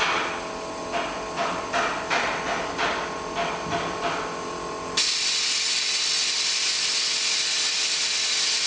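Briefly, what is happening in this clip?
Pulse-heat hot-press flex-cable bonding machine running its bonding cycle.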